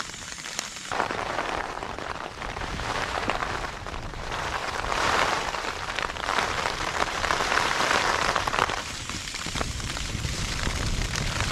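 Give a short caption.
Rain drumming on the tent fly.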